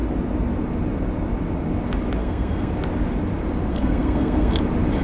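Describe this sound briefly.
Steady low ambient hum of a quiet room, with a few scattered light clicks and clinks.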